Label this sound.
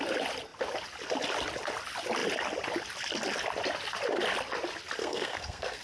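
stream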